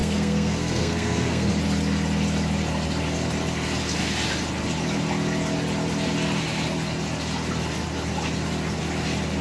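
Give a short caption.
Electric dog hair clippers buzzing steadily while trimming a dog's coat.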